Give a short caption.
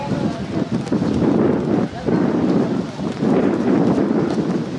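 Kabaddi spectators shouting and cheering during a raid.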